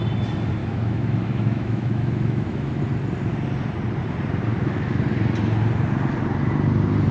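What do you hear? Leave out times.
Busy city street traffic: a steady mix of motorbike and car engines passing.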